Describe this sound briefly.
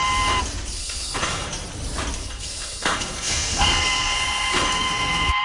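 Steam locomotive whistle blowing a chord of several steady tones over hissing steam.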